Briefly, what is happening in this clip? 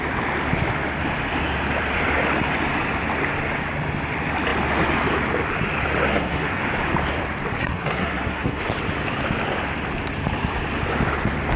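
Small waves washing onto a sandy beach, with a steady rush of surf and wind on the microphone.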